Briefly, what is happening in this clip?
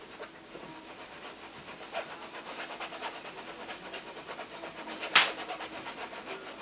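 Paintbrush scrubbing oil paint onto a stretched canvas in many short strokes.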